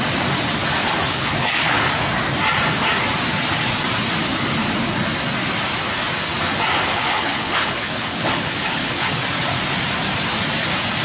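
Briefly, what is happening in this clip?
Tropical cyclone wind with very heavy rain: a loud, steady rushing noise of wind-driven rain.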